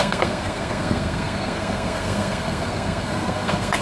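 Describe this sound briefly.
Scattered light plastic clicks and taps as a hand handles a Lego Batmobile model.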